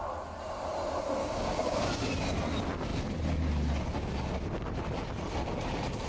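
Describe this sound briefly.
Trains on adjacent tracks passing each other, heard from the open door of a moving carriage.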